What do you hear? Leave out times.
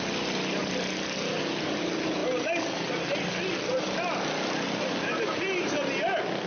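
Street traffic noise at a busy intersection: a steady hum of vehicle engines.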